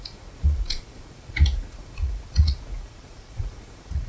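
Computer keyboard being typed on slowly: about seven separate key clicks at an uneven pace.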